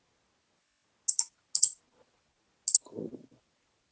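Three faint, light clicks, about 1.1, 1.6 and 2.7 seconds in, the last followed by a brief low rustle.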